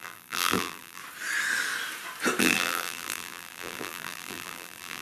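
A person getting up from a chair at a table: a knock about half a second in, a rasping scrape, a second knock about two and a half seconds in, then faint shuffling.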